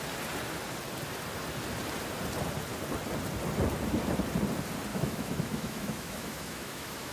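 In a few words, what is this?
water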